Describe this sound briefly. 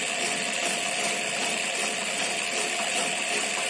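Cotton wick cutter machine running steadily, feeding and cutting cotton into a batch of wicks, with an even mechanical noise throughout.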